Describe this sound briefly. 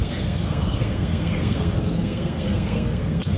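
Outdoor ambience.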